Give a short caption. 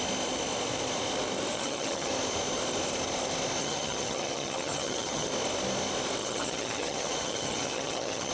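Electric hand mixer running with its twin beaters whipping eggs and sugar in a glass bowl.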